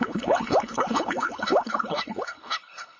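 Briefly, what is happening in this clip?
Many overlapping honking bird calls, like a flock of geese. They come in bursts.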